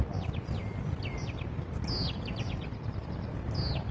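Birds chirping: a quick series of short, downward-sweeping calls repeating several times a second, with two louder calls about halfway through and near the end. A steady low rumble runs underneath.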